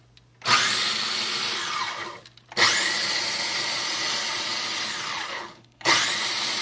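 Food processor pulsed in bursts of two to three seconds, chopping a load of dates, nuts and raisins: the motor starts with a rising whine each time and whines down as it stops, three times restarting after short pauses.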